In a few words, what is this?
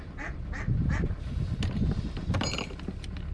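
bird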